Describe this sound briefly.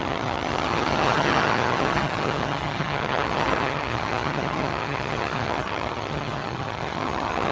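Sea waves washing and lapping at the shore, with wind buffeting the microphone.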